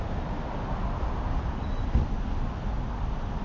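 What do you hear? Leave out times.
Steady road traffic, cars and buses passing on a busy avenue, heard as an even rumble with no single vehicle standing out.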